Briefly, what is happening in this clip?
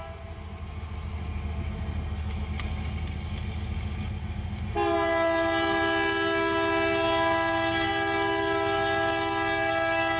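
Diesel freight locomotive's multi-note air horn sounding the grade-crossing signal.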